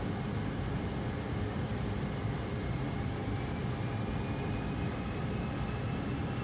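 Steady rumble and hiss of the flight-deck noise in an Airbus A320 full-flight simulator, with a faint whine slowly rising in pitch through the second half.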